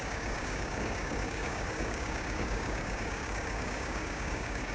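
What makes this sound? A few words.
engine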